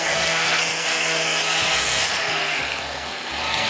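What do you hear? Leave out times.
Angle grinder running and grinding rust off the rusty metal brake plate of a Massey Ferguson 165 tractor, a steady whine with harsh grinding.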